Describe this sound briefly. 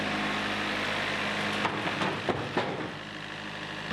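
Wood-Mizer LT70 sawmill's Yanmar diesel engine running steadily while the mill's hydraulics clamp and turn the log.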